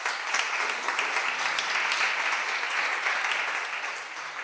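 Audience applauding, breaking out sharply just after the start and dying away near the end.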